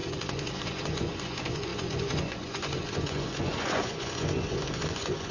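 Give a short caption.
Stick arc welding with a Sealey 140XT AC arc welder: the arc crackles and sizzles as the rod burns into the steel.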